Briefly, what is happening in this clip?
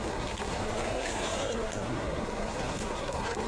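Fingers squishing and kneading rice mixed with sour mango dal on a steel plate, making many small wet clicks and smacks.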